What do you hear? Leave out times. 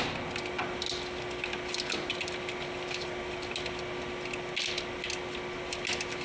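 Hands handling hoses and a plastic-sleeved wiring harness in a car's engine bay: scattered sharp plastic clicks and ticks.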